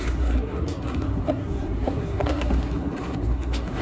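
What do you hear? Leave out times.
Freezer-frost ice being handled on a plate, with a few light clicks and crackles over a steady low hum.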